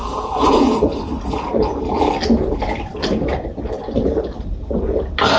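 People gulping soda from cups: faint swallows and breaths, then a loud breathy exhale near the end as one finishes drinking.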